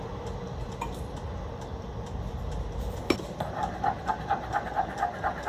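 Metal teaspoon stirring coffee in a ceramic mug: one sharp tap against the cup a little past halfway, then a steady clinking against the side, about five times a second.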